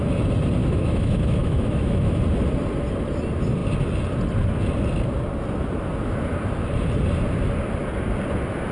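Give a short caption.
Wind rushing over the microphone of a camera on a moving bicycle. Cars pass on the highway.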